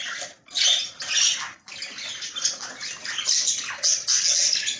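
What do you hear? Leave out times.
Budgerigars chattering and warbling.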